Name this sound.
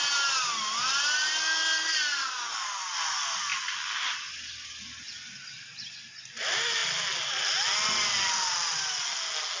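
electric drill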